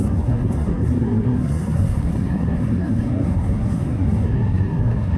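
Steady cabin noise of a passenger airplane in flight: a loud, even low rumble of engines and airflow with a constant hum.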